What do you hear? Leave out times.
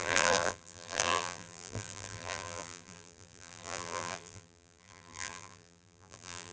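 Fork stirring and scraping thick cobbler batter in a plastic mixing bowl: irregular swishing, scraping strokes, some with small clicks of the fork against the bowl.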